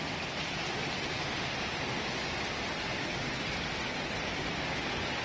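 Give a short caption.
Steady rain falling, an even hiss.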